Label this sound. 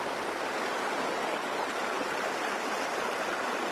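river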